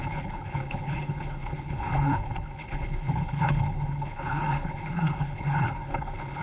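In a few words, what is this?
sailboat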